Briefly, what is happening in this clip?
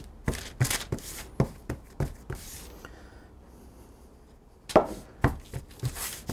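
Parchment paper rustling and crinkling under hands as pie-crust dough is turned over and pressed flat by hand, in irregular soft taps and rustles.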